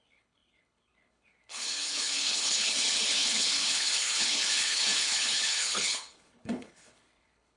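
Cordless drill-driver running steadily for about four and a half seconds, driving a small machine screw through a brush strip into a dust shroud, then stopping abruptly. About half a second later comes a single short knock.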